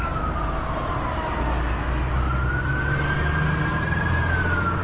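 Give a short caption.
Emergency-vehicle siren wailing in two slow rise-and-fall cycles.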